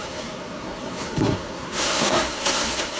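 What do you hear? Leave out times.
A cardboard product box is handled and set down on the floor with a couple of dull knocks. Plastic air-pillow packing crinkles and rustles as it is pulled out of the shipping carton.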